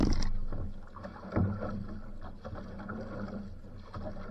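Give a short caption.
Outrigger canoe paddled hard.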